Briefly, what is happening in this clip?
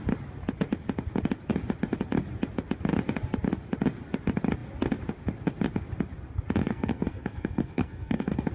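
Aerial fireworks display.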